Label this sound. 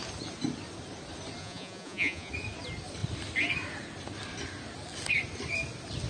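bird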